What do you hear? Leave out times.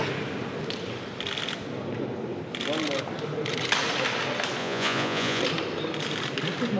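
Press cameras' shutters firing in short bursts of rapid clicks, over steady background chatter of a crowd.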